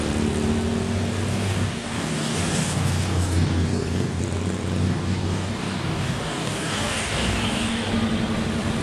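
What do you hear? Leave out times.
Vintage car engines running as the cars drive slowly past one after another, a steady engine noise that rises and falls in pitch as each car comes and goes.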